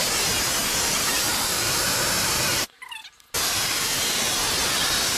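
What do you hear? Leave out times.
Loud, even hiss of static that cuts in and out abruptly.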